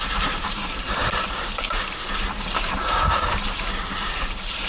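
Mountain bike on knobby tyres rolling over a muddy, leaf-strewn dirt trail: steady rolling noise, with two sharp clicks between one and two seconds in and a low thump a little past three seconds.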